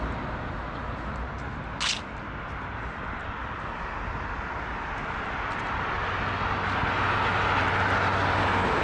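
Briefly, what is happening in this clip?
Cars passing on the road alongside.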